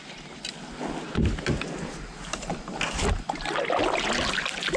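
Plastic sit-on-top kayak being handled and paddled. A single hollow thump about one and a half seconds in, then paddle splashes in the water with small knocks and clicks that grow louder toward the end.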